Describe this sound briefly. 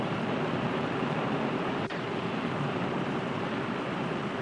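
Ramjet engine of the Burya cruise missile's sustainer stage running on a ground fire-test stand: a steady rushing noise with a faint hum beneath.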